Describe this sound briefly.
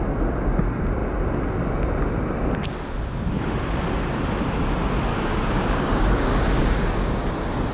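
Ocean surf: breaking whitewater rushing and washing through shallow water, heard close up, with wind buffeting the microphone.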